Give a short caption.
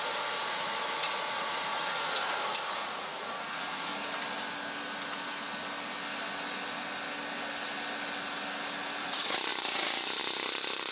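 A machine running steadily.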